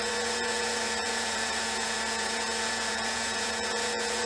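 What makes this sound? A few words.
electric motor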